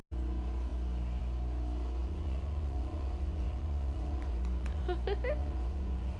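A steady low hum, dropping out for a split second near the start, with a brief faint chirp about four and a half seconds in.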